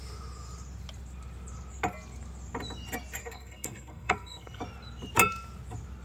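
Scattered light metallic clicks and clinks from a brake pad and its hardware being handled while the pad ends get a light smear of grease. The loudest click, a little over four and a half seconds in, rings briefly.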